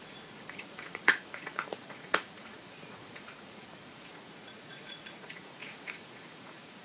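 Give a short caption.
Cat eating kibble from a shallow dish: faint, scattered crunches and clicks of chewing.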